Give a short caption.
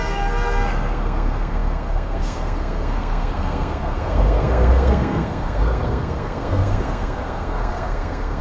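City street traffic rumble.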